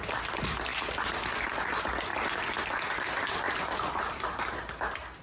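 Audience applauding, a dense run of hand claps that starts at once and dies away near the end.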